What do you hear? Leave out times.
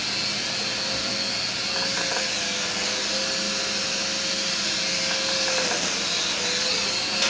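Air Hogs Helix 360 toy RC helicopter in flight: the steady whine of its small electric motors and rotor, the pitch dipping and recovering a few times.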